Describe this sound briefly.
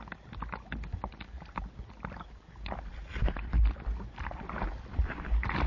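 Sea water splashing and sloshing against a bodyboard and its camera at the surface during paddling, with wind buffeting the microphone.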